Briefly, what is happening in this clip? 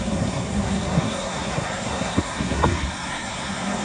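Volkswagen Touareg's 5.0-litre V10 TDI diesel engine idling steadily, heard at the exhaust tailpipe, with a few brief knocks along the way.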